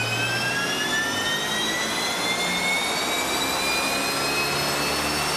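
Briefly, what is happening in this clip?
2009 Subaru WRX's turbocharged flat-four engine and drivetrain running hard on a chassis dyno, a loud steady whine climbing in pitch.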